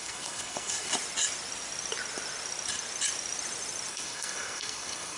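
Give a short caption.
Serrated blade of a Sheffield multi-tool sawing into a chunk of dry bark.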